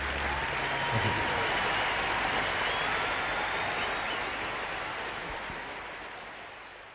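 Theatre audience applauding as the last guitar chord dies away. The applause swells for a few seconds, then fades out near the end.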